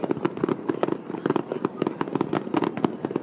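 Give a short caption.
Fireworks display: a dense, continuous string of sharp bangs and crackles as many shells and low barrage bursts go off in quick succession.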